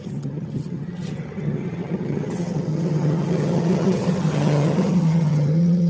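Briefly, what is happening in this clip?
Rally car engine growing steadily louder as the car approaches, its note falling and wavering as the driver eases off.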